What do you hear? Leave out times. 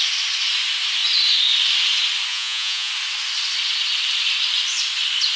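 Many songbirds singing at once, a dense run of overlapping high-pitched phrases, trills and chirps over a faint hiss, without a break.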